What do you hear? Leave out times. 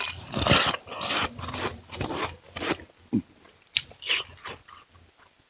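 Shaved snowball ice crunched softly between the teeth, close to a wired earbud microphone.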